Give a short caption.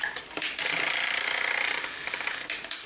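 Small battery-powered handheld mixer running in bursts as it stirs raw cold-process soap batter in a plastic tub, a steady whirring hiss, amid clicks and knocks of the tub and utensils being handled.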